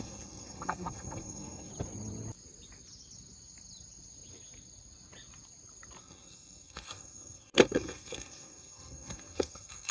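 Outdoor lakeshore ambience: insects make a steady high, thin drone throughout. Footsteps scuff and crunch on the gravelly bank, with one sharp knock about seven and a half seconds in followed by scattered crunching.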